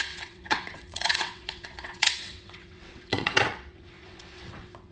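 Boiled lobster claw shell being cut with kitchen shears and cracked apart by gloved hands: a run of sharp crackling crunches, the loudest about three and a half seconds in.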